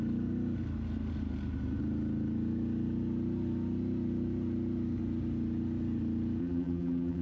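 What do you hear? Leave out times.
ATV engine running at fairly steady revs, with the pitch dipping briefly a few times as the throttle is eased off and reopened.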